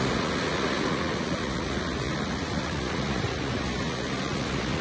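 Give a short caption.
Wind blowing through grass.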